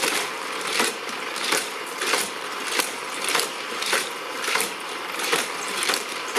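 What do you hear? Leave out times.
Hot Wheels Criss Cross Crash track set running.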